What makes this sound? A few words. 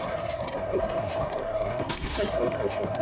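rifle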